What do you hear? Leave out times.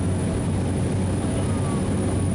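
Airplane engines at takeoff power heard from inside the cabin during the takeoff roll and liftoff: a loud, steady drone with a strong low hum and a faint, thin high tone.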